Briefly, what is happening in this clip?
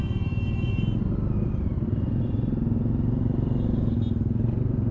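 Bajaj Dominar 400's single-cylinder engine running as the bike rides through dense city traffic.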